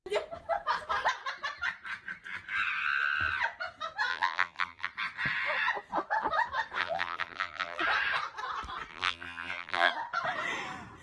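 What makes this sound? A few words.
laughter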